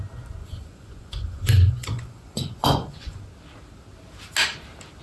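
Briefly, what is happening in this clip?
Metal clicks and knocks from a Gevarm .22 LR semi-automatic carbine being handled, its magazine taken out and its action worked, with dull thumps as the rifle is set against the cloth-covered table. About six separate sounds.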